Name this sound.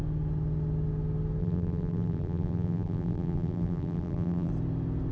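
car engine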